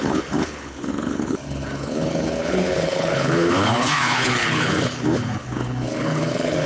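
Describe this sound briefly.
Dirt bike engine revving up and easing off several times, rising and falling in pitch, as the bike is ridden slowly at a log ramp and up onto it.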